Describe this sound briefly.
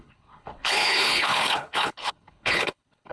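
Cordless drill driving screws into timber.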